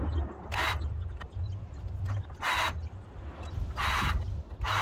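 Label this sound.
heat gun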